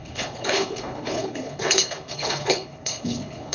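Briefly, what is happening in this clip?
Irregular metallic knocks and clinks of a steel cup pressing and striking against a steel bowl while mashing boiled potatoes.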